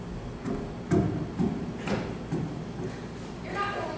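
Footsteps on a stage floor: about four heavy steps roughly half a second apart, walking pace. A voice comes in briefly near the end.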